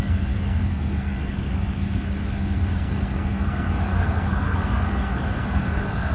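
Low, steady engine drone from a large LNG carrier sailing past, a constant hum that holds the same pitch throughout.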